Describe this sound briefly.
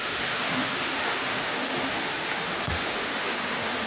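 A stream rushing and splashing steadily.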